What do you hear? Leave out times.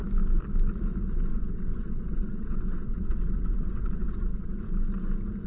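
Steady, unbroken running noise of riding along a wet paved path, a constant low rumble with a hiss above it that never changes.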